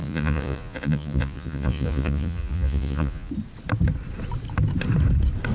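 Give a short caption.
Scattered knocks and clicks of gear being handled on a fishing kayak, over a low rumble of wind and water.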